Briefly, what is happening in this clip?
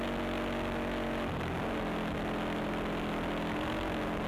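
Honda TRX450R ATV's single-cylinder four-stroke engine being ridden hard, its note rising and falling in pitch with throttle and gear changes.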